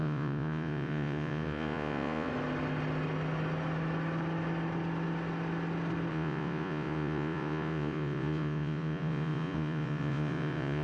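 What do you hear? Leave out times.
Vehicle engine running steadily at highway speed, heard from inside the cab over road noise, its pitch dipping and recovering a few times.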